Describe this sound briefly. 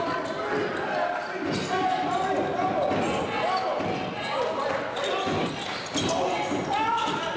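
Basketball game sounds in a gym: a ball bouncing on the hardwood court among players' shouts and spectators' voices, echoing in the hall.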